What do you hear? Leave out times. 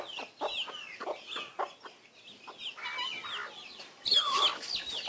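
Poultry feeding on scattered rice. A brood of guineafowl keets peeps constantly in high, quick calls, and hens cluck lower. Many short sharp taps run through it, from beaks pecking grain off the hard ground.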